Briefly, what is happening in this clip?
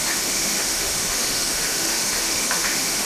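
Goss Community web offset printing press running.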